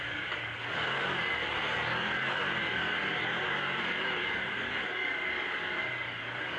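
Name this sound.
UTV engine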